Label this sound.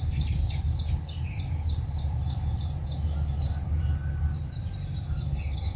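bird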